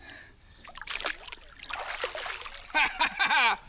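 Shallow river water splashing as a shovel is slapped down at fish, with a sudden splash about a second in. A person's voice calls out near the end.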